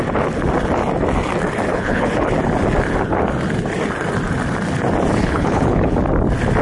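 Wind buffeting the microphone over the steady rumble of a Onewheel Pint's tyre rolling along a dirt trail, with scattered small knocks from bumps in the ground.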